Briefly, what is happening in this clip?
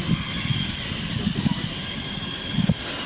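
Radio-controlled monster trucks running on a concrete floor: a high whine from their electric motors and gearing that shifts slightly in pitch as they speed up and slow, over the rumble of big tyres on concrete.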